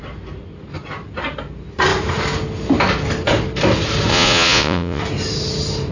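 Handling noise from fitting an over-the-range microwave under a cabinet: faint clicks, then from about one and a half seconds in scraping and clunking of the unit and its metal vent duct against the cabinet, with a few sharp knocks.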